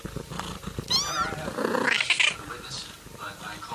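A young kitten mewing once, a short high-pitched call that rises and falls, about a second in. A little past the middle come a few sharp, noisy scuffs, the loudest sounds here.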